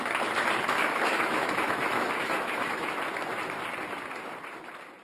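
Audience applauding, slowly dying down and then cutting off suddenly near the end.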